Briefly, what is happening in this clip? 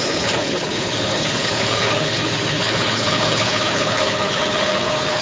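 Williams & White 400-ton horizontal bulldozer press running under power: its 60 hp electric motor and Oilgear hydraulic pump give a steady machine hum.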